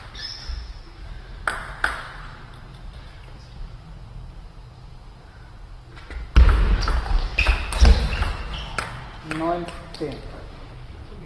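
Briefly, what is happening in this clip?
Table tennis ball play: the plastic ball clicking sharply off the bats and the table, a few single taps early on.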